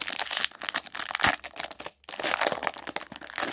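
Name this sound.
card pack wrapper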